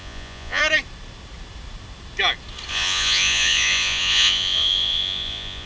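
Electric RC drag car launching and accelerating away down the strip: a thin motor whine rising steadily in pitch over a rushing hiss, starting about halfway through and fading near the end. Two short calls come earlier, a second and a half apart.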